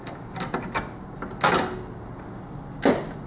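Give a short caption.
Scattered sharp clicks and taps, some in small clusters, from a screwdriver and needle-nose pliers working small screws out of an LCD TV's main circuit board and sheet-metal chassis.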